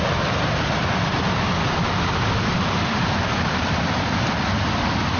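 Steady rushing of a fast-flowing creek, a constant even hiss with no change in level.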